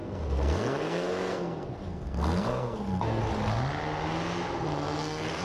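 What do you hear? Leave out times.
Off-road competition truck's engine revving hard again and again.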